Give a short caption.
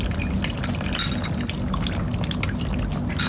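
Lele catfish (Clarias) thrashing and gulping at the water surface of a tank, making irregular small splashes and drips.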